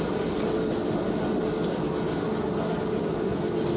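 Blackpool replica Vanguard tramcar 619, an electric tram, running along the track, heard from inside its open-sided saloon. A steady hum from the running gear sits over the rumble of the wheels on the rails.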